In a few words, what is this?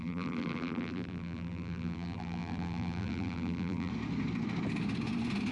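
road roller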